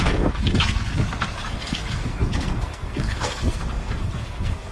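Water splashing and dribbling as caught crappies are handled and dropped into a bucket, over a steady low rumble.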